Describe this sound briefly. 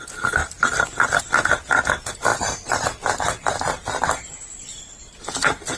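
Stone roller of a shil-nora (Bengali grinding stone) rocked and rubbed over the grooved slab, crushing garlic cloves and ginger into paste.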